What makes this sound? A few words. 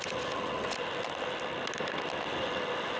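bicycle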